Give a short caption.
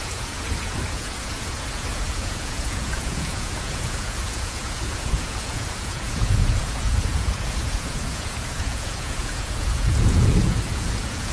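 Steady rain, with two low rolls of thunder.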